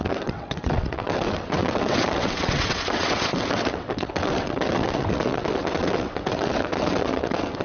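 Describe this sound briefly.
Aerial fireworks bursting: a dense, continuous run of rapid bangs and crackling with no pause.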